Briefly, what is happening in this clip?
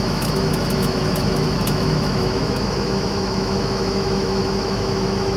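Truck-mounted borewell drilling rig and its air compressor running with a steady mechanical drone and a constant hum.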